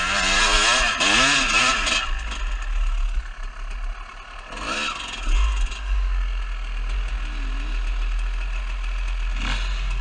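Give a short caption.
Dirt bike engine revving up and down as it is ridden over rough ground, with a few sharp knocks and a steady low rumble of wind on the microphone.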